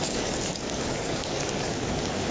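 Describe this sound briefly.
Steady rain falling, an even hiss.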